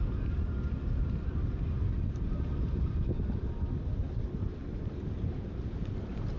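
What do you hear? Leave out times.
Steady low rumble of wind and a boat engine.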